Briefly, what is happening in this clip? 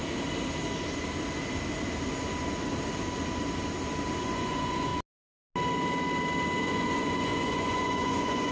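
Cabin noise inside a Black Hawk military helicopter in flight: a steady drone of turbines and rotors with a constant high whine made of several steady tones.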